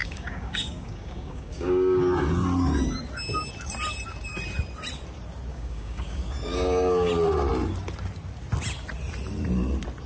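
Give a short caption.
Gyr heifers mooing in a pen, four separate calls.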